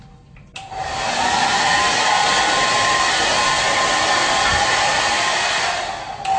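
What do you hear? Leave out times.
Handheld hair dryer blowing with a steady rushing noise and a faint motor whine.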